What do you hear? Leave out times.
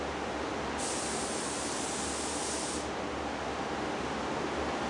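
Gravity-feed paint spray gun hissing steadily as it sprays a coat of clear, pigment-free base coat.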